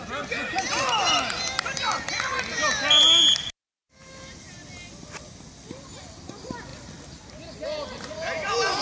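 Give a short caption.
Shouting voices of coaches, players and spectators across a youth football field during a play, rising and falling.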